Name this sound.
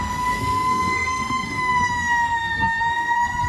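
fire engine siren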